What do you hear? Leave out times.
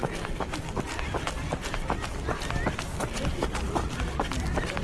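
A trail runner's footsteps jogging on a paved path, a quick even run of footfalls over a steady low rumble.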